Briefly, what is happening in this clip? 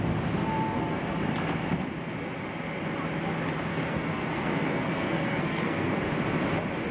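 Inside an MTR C-Train stopped at a platform with its doors open: a steady hubbub of the station and carriage, with passengers moving and talking and a few sharp clicks.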